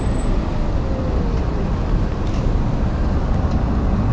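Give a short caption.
Steady wind and road noise from riding a Talaria Sting R MX4 electric dirt bike in city traffic: a low, even rushing.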